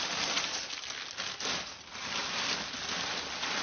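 Plastic shopping bags and clothing rustling and crinkling as they are handled, a continuous uneven rustle.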